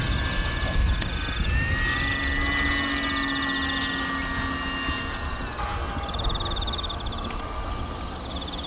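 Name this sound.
model airplane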